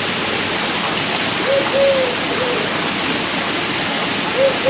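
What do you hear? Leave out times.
Steady rush of running water, with a bird giving low calls in short groups of two or three notes several times, and a few high chirps from small birds.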